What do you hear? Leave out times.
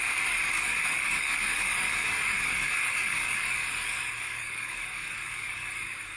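KTM 390 Duke's single-cylinder engine accelerating, its pitch climbing and dropping several times as it pulls through the gears.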